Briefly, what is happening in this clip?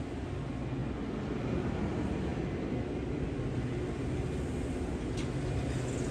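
Metra stainless-steel bilevel gallery passenger cars rolling past at close range: a steady low rumble and hum of wheels on rails.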